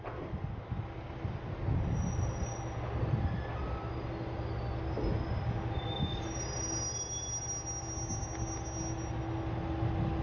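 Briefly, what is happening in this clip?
Diesel railcar running, with a steady engine drone over the rumble of the wheels.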